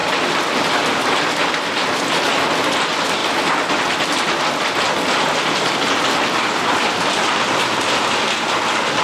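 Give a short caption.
Hail mixed with rain falling on clay roof tiles and a tiled floor: a dense, steady patter of many small hits that does not let up.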